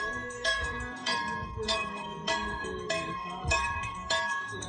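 Hanging metal temple bells rung by hand, struck steadily almost twice a second, about nine strikes, each ring carrying on into the next.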